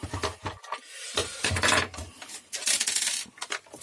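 Plastic housing of a Scarlett SC 042 hand mixer being pried apart by hand: plastic creaking and rubbing, with sharp clicks as the snap latches let go, loudest about two and three seconds in.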